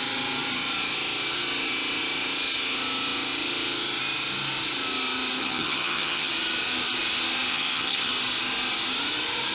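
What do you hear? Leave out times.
Corded drill driving a hole saw through a wood panel. The motor runs with a steady whine that sags and rises in pitch as the saw teeth bite and cut.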